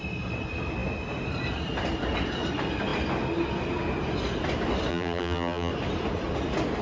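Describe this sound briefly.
R160B subway train pulling out and accelerating along the platform.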